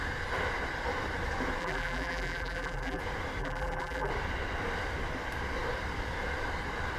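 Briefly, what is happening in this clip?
Electric commuter train running at speed, heard from inside the driver's cab: a steady low rumble of wheels on rail with a steady higher hum over it.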